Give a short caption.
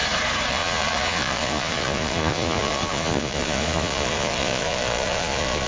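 Airbus H135 (EC135) twin-turbine helicopter running on the ground with its rotors turning: a steady loud rotor and turbine noise with a high whine.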